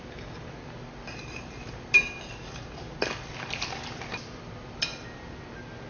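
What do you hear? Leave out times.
Metal utensils clinking against a stainless steel mixing bowl and knocking on a wooden cutting board while almonds are handled and sliced with a knife.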